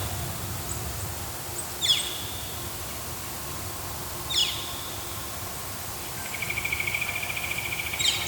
Soundscapes > Nature
Various Birds - Includes Northern Flicker, Red-bellied Woodpecker, and Distant Mourning Dove
An LG Stylus 2022 was used to records three different birds, as shown in the title. The red-bellied woodpecker starts at 0:07.
bird, birds, birdsong, dove, flicker, mourning, nature, woodpecker